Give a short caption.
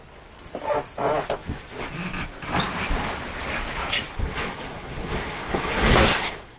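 Coats on hangers dropped in armfuls onto a bed: soft rustling of fabric and light knocks.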